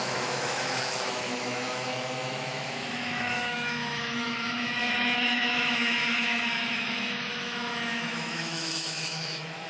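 Several racing karts' two-stroke engines running at high revs as a pack passes, several engine notes overlapping, loudest about halfway through.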